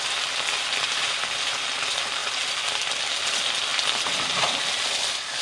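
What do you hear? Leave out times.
Strips of pork and green pepper sizzling in a foil-lined frying pan, stirred with a wooden spatula.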